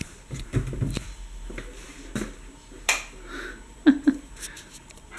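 Handling noise and footsteps of a handheld camera carried along a hallway: scattered light clicks and taps, with one sharper click about two and a half seconds in and two short low blips a second later.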